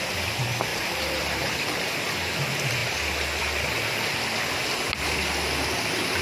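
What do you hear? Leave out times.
Shallow creek water running over rocks, a steady hiss.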